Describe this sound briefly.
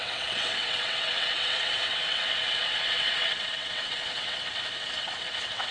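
Static hiss from a homemade slug-tuned shortwave receiver with no fading compensation, heard as it is being tuned.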